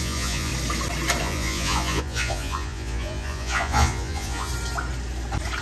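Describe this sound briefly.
Kitchen tap running into a sink while utensils are rinsed under the stream, with a few light clinks of metal against metal or the sink.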